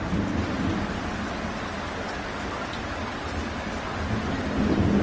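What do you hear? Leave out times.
Steady rain falling, with thunder rumbling.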